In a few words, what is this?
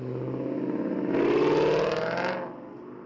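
car engine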